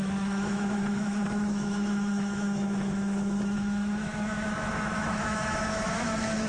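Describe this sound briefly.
On-board sound of a two-stroke racing kart's engine running hard at high revs under wind noise, the pitch dipping for corners.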